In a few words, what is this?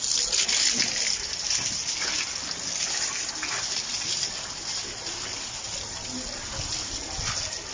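hose water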